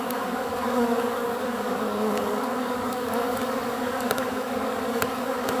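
Honeybees buzzing in flight: a steady drone of overlapping wingbeat hums.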